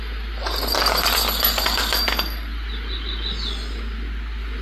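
Small cat toy ball rattling and jingling with a quick run of sharp clicks and a high ring, lasting about two seconds from just under a second in, as it is knocked about on the rug.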